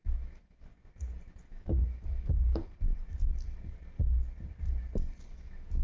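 Silicone spatula pressing and mashing softened butter in a glass bowl, giving a series of soft, dull thuds at irregular intervals.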